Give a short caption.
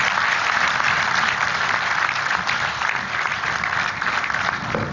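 A large seated audience applauding, starting suddenly and holding steady.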